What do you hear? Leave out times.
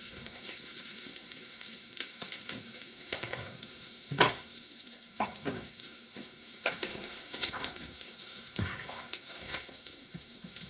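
Sliced bell peppers sizzling as they sauté in a cast-iron skillet, stirred with a utensil. Several knocks and clanks of a saucepan being handled on the stove break through the steady sizzle.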